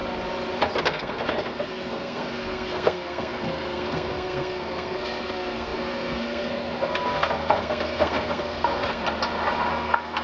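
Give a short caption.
Doosan DX180 LC crawler excavator working: its diesel engine and hydraulics run with a steady tone that shifts slightly under load.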